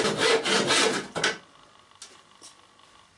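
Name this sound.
file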